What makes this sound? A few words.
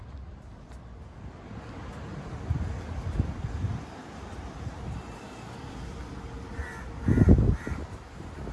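crow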